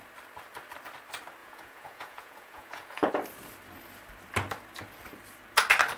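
Plastic housing parts of a Parkside hammer drill being pulled apart and handled: scattered light clicks with a few sharper knocks, the loudest cluster near the end.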